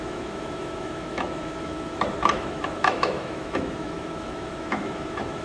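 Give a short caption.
Metal lathe running at 370 RPM while a parting tool cuts off a nylon rod.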